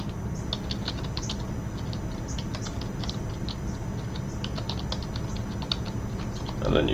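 Computer keyboard being typed on: quick, irregularly spaced keystroke clicks over a steady low background hum.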